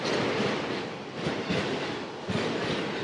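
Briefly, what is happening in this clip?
Freight train of autorack cars rolling past at close range: a steady rumble of wheels on rail with irregular clattering.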